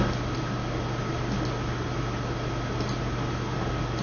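Computer mouse clicking: several sharp clicks at irregular intervals, each a quick double tick, over a faint steady hum.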